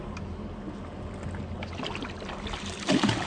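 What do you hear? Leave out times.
Outboard motors running with a steady low hum over wind and water noise.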